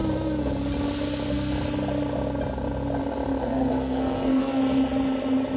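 A Kazakh ethno-folk ensemble ends a piece on a long held note over a steady low drone. A sybyzgy end-blown wooden flute and a bowed kylkobyz (two-string horsehair fiddle) sound together, and the held note dips slightly in pitch about half a second in.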